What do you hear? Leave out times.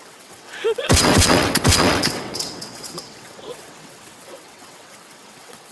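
Gunfire.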